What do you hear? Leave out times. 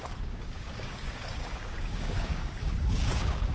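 Wind buffeting the microphone, with light water washing at the shoreline.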